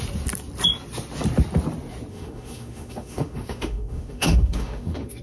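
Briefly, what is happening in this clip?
Scattered knocks, clicks and rustling of someone moving about a room and handling things.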